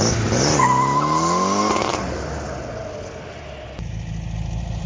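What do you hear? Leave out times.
Turbocharged air-cooled VW Beetle flat-four revving up under acceleration.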